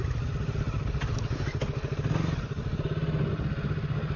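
Motorcycle engine running hard at steady revs under load, pulling up a steep off-road climb, with a few light knocks about a second or two in.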